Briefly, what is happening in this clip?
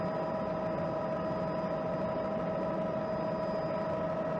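Tour helicopter in cruise, heard from on board: loud, unchanging engine and rotor noise with a steady high turbine whine made of several held tones.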